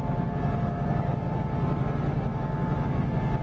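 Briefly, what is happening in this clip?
Nohab-built MÁV M61 diesel locomotive's EMD 16-567C two-stroke V16 engine running steadily, a deep low throb with a steady whine above it.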